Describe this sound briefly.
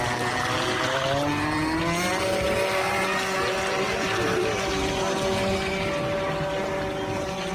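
Radio-controlled model boat's motor whining.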